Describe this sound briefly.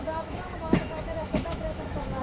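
Passenger train coaches running along the track, heard from an open window: a steady rumble and rush with irregular sharp clacks from the wheels.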